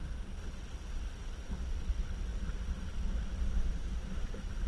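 Uneven low rumble of open-sea ambience, wind and water around a kayak at sea, with no distinct event standing out.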